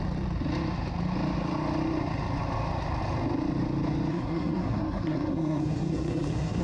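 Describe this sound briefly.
Dirt bike engine heard up close from the bike being ridden, its pitch rising and falling as the throttle is opened and eased over a wooded trail.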